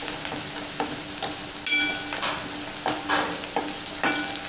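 A metal spatula stirs and scrapes chopped onion and spices frying in oil in a stainless steel kadhai, with a soft sizzle underneath. About two seconds in the spatula strikes the pan with a sharp metallic ring, and it strikes again more softly near the end.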